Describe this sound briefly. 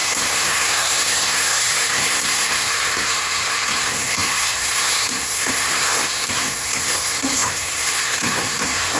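Onions, tomatoes and peas frying with freshly added ground chilli and turmeric in an iron kadhai, sizzling while a metal spatula stirs and scrapes against the pan with sharp clicks.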